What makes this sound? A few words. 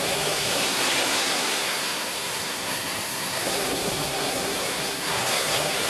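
ocean waves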